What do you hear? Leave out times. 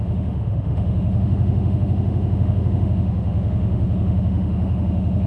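Motorcycle engine running steadily at low revs in slow traffic.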